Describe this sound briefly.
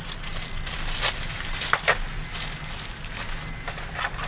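Plastic packaging crinkling and crackling in irregular bursts as a walkie-talkie charger and radio are unwrapped and handled, over a steady low hum in the car cabin.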